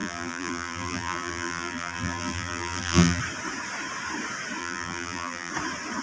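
Steady hissing background noise, with one brief thump about three seconds in.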